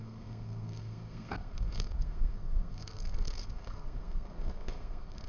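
A knife cutting into a freshly caught rainbow trout to take off the head and gut it: a series of short, irregular cuts with crunches.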